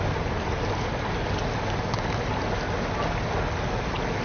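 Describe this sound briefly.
Steady rushing water with a low engine hum from a boat under way on the harbour, unchanging in level.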